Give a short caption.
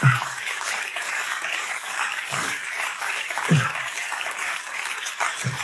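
Audience applauding steadily, with a few scattered voices calling out.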